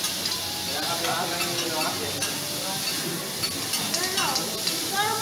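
Diced beef sizzling in its sauce on a steel teppanyaki griddle, with a chef's metal spatulas scraping and tapping against the plate as he stirs it. Voices can be heard in the background.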